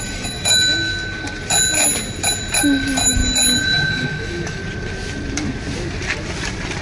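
Bicycle bell on a child's bicycle rung over and over in a quick series of dings for about three seconds, its ring then fading away.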